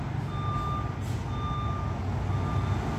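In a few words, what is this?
garbage truck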